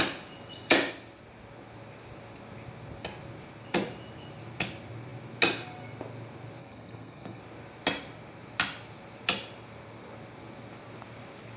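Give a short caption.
A large cleaver chopping through beef ribs on a wooden stump block: about a dozen sharp chops at uneven spacing.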